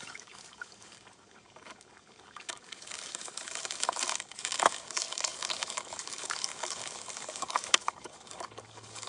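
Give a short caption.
Plastic hand-held vegetable chopper worked over garlic, chilies and coriander: irregular plastic clicks and crunching, with rustling in between.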